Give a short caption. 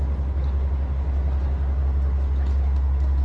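Diesel engine of a standing JR Kyushu KiHa 47-series railcar.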